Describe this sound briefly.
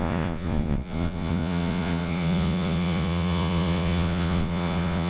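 DJI Phantom quadcopter's electric motors and propellers heard from the drone itself.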